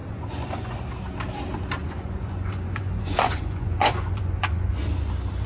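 Plastic clicks and snaps from a portable ring light stand being extended and adjusted by hand. Two louder snaps come about three seconds in, half a second apart.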